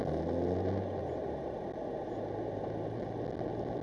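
Car engine heard from inside the cabin, rising in pitch over the first second or so as the car accelerates away from a junction, then settling into a steady engine and road rumble. The sound is muffled, with little treble.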